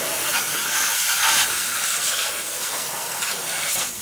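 Compressed air hissing steadily and loudly from a hose nozzle, swelling a little about one and a half seconds in.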